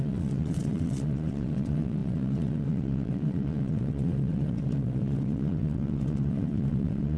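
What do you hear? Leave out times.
Steady low rumble in the cabin of an Airbus A350-900 taxiing on the ground, with a few faint clicks.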